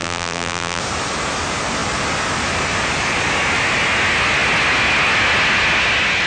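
A steady wash of hiss-like noise, with no beat or clear notes, slowly swelling and growing brighter in the upper middle: the noise outro of a raw black metal track.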